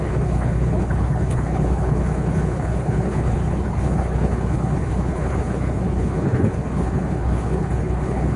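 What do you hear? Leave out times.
Cab interior of a semi truck at highway speed.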